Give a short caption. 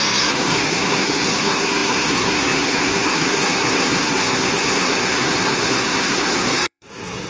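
A rain-swollen river in flood, its brown water rushing over rocks in foaming rapids: a steady, loud rush of water.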